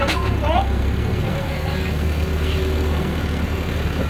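Yanmar TF160 single-cylinder horizontal diesel engine running steadily with an even low throb.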